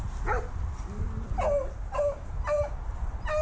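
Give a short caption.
A dog yelping and whining in distress: three short yips falling in pitch.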